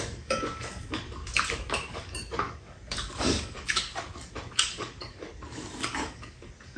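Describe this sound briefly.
Eating sounds: noodles slurped and chewed, with scattered light clicks of chopsticks against bowls.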